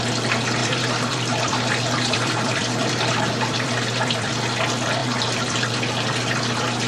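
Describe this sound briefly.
Steady rush of running water from a model waterfall, over a steady low hum.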